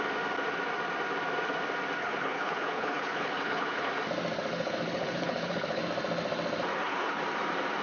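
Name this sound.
metal lathe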